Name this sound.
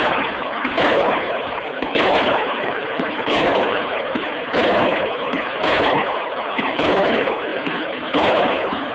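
fireworks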